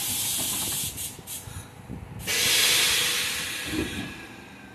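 Compressed-air hiss from a stopped R46 subway train with its doors closed: a sudden hiss that steps up loudly about halfway through and then fades, with a low thump about four seconds in, as the train readies to depart.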